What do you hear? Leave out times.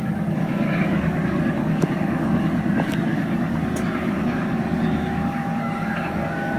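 Locomotive horn of an approaching express train.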